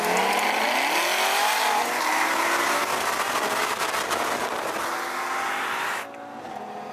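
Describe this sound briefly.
Sports-car engines accelerating hard side by side in a roll race, among them a Corvette ZR1. The revs climb and drop again and again through the gear changes, with air rushing past.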